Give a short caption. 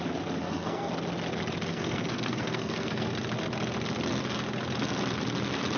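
Off-road vehicle engines running steadily under a dense wash of noise, with a faint voice over it.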